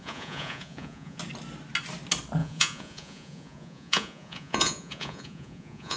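Scattered light metallic clinks and taps, with a few sharp ones about one and a half to two and a half seconds in and a clink that rings briefly near four and a half seconds in, from small metal parts and tools being handled under a scooter's engine at the drain plug.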